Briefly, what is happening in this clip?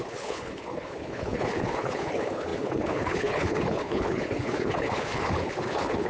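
Wind buffeting the microphone over the wash of sea waves against a concrete-block breakwater, a steady, fluctuating noise.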